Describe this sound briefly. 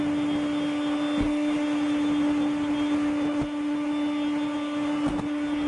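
Makita CL108FD 10.8 V cordless stick vacuum running steadily, a constant motor whine over the rush of air, with a few clicks as the nozzle sweeps the wooden floor.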